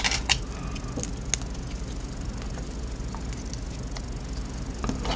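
Loose plastic Lego pieces clicking against each other as they are picked through by hand: a quick run of clicks at the start, then a few scattered single clicks.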